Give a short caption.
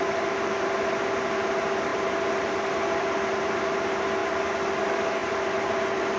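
Bullard Cutmaster 42 vertical turret lathe running steadily: a constant machine whir with two steady humming tones and no change in speed.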